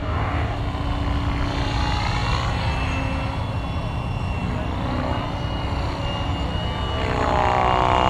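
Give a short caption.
Align T-Rex 550E electric RC helicopter in flight: its Kontronik motor whine and rotor noise run throughout, with the pitch sweeping up and down as it passes.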